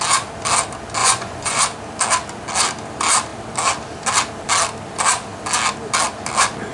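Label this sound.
timer dial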